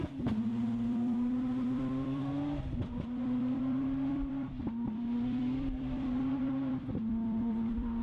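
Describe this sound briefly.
Mazda RX-7's Wankel rotary engine at high revs.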